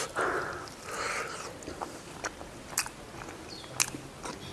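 Close-miked chewing and lip-smacking of a person eating sticky rice, with a short breathy rush at the start and a few sharp wet mouth clicks later on.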